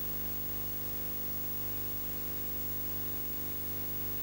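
Steady hiss with a low, even hum: the empty soundtrack of a silent film, with no recorded sound.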